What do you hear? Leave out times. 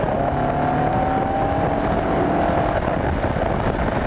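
Onboard sound of a Le Gallen LLG82 Group C car's Alfa Romeo 1490 cc flat-four boxer engine accelerating hard. Its pitch climbs and falls back at each gear change, several times over, with a rush of wind and road noise in the open cockpit.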